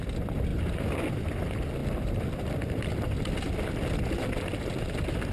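Mountain bike riding fast down a rough dirt trail: a steady rumble of tyres over dirt and stones, and wind on the bike-mounted camera's microphone, with a few sharp knocks and rattles from the bike over rocks. It starts abruptly after a moment of silence.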